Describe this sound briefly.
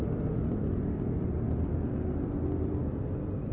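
Yamaha Aerox 155 scooter's single-cylinder engine running under the rider in traffic. Its pitch rises and falls with the throttle.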